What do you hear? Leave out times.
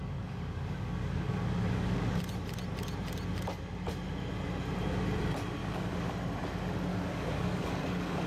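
Isumi Railway KiHa 52 and KiHa 28 diesel railcars, with their DMH17-series engines, passing close by.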